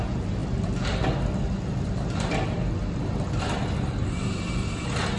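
Road bike's drivetrain turned by hand in a work stand: the chain runs over the rear cassette with a rushing sweep that comes back about every second and a quarter, once per turn of the crank.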